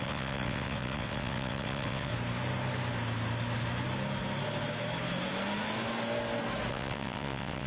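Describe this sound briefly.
Lamborghini Aventador's V12 running under load on a chassis dynamometer, with the dyno rollers spinning beneath it. From a low idle its revs climb and drop back a few times, as if through gear changes.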